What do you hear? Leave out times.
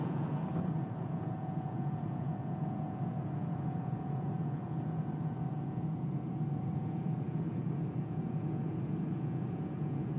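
Jet airliner's engines and rushing air heard from inside the cabin during climb-out after takeoff: a loud, steady, deep drone with a faint steady hum on top.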